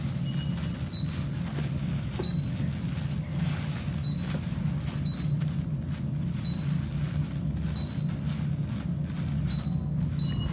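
Induction cooktop's touch controls beeping, about ten short high beeps spaced irregularly, as the hob is switched on and its setting adjusted, over a steady low hum.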